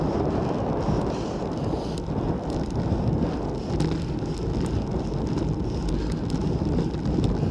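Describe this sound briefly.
Wind rushing over the handlebar camera's microphone on a road bike moving at about 30 km/h, with tyre rumble on the concrete road.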